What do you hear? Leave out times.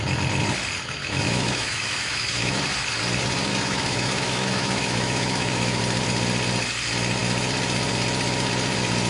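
Stihl FS55 string trimmer's small two-stroke engine catches from a pull start and runs, with several brief dips and stumbles, unable to rev up. The engine is losing power, and the cause turns out to be a plugged spark arrestor in the exhaust.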